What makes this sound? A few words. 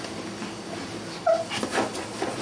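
puppy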